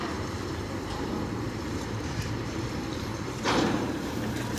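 Mobile crane's diesel engine running steadily under load as it swings a suspended steel arch panel, with a brief rush of noise a little over three and a half seconds in.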